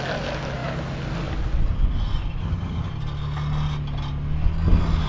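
Lifted off-road Jeep's engine running low and steady as it crawls down a rock obstacle. The sound gets much louder about one and a half seconds in.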